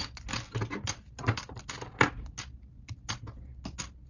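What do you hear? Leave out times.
Plastic LEGO bricks and plates being pried apart by hand and set down among loose pieces: a run of sharp clicks and clatters.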